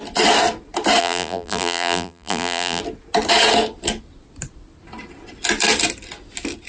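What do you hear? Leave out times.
Plastic back nut being unscrewed by hand from the threaded tail of a toilet cistern siphon.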